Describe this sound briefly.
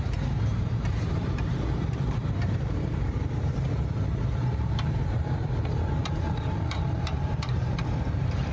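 A steady low engine-like rumble.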